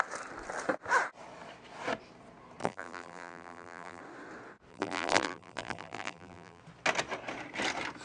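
Plastic clicks and clattering of a VHS cassette and its case being handled and loaded into a VCR, in several separate bursts. Near the end the clatter stops and a steady high tone starts and holds.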